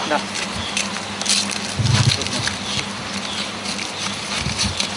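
Rustling and handling of a vacuum splint's fabric as it is wrapped around a forearm, over a steady low hum, with one dull low thump about one and a half seconds in.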